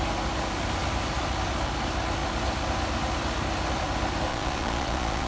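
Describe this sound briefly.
Fiat 640's four-cylinder diesel engine running steadily under load, driving a wheat thresher through its PTO shaft, with the thresher running alongside. The sound holds a constant level throughout.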